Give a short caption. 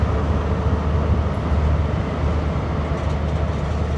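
ScotRail HST Class 43 diesel power car running with a steady tone.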